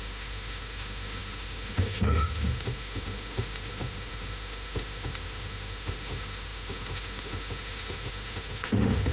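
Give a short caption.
Chopped vegetables and greens frying in oil in a nonstick frying pan, a steady sizzle.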